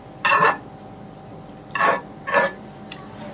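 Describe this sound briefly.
A metal spatula clinking and scraping against a metal cooking pot while stirring a watery vegetable-and-egg mixture.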